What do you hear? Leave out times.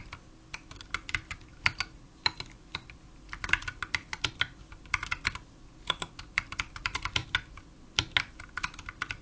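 Continuous typing on a 60% mechanical keyboard with stock, unlubed Durock T1 67 g tactile switches and SA-profile keycaps in a resin Tofu case. The keyboard sits directly on an oak desk with no mousepad, and the keystrokes come in a rapid, unbroken run with only brief thinner spells.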